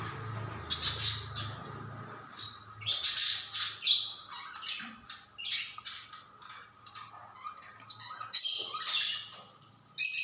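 Metal spatula scraping and stirring sliced onions frying in oil in a nonstick wok, in a string of short, irregular scraping and sizzling bursts.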